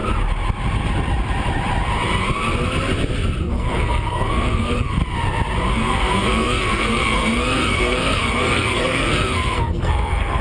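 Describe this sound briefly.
BMW E36 M3's straight-six engine heard from inside the cabin, revving up and down under throttle while the tyres squeal through a drift. The squeal wavers in pitch and breaks off briefly several times.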